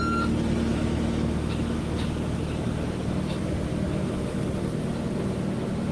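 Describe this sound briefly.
New Holland skid steer running.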